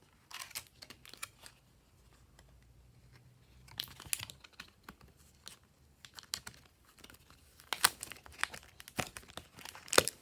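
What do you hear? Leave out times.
Hands working slime and soft clay.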